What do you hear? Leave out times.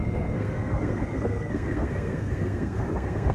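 Aluminum bass boat's outboard motor running under way, with a steady rush of wind and water.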